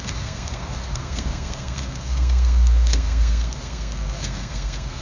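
Knitting needles clicking faintly as knit stitches are worked, over a low rumble that swells for about a second and a half in the middle.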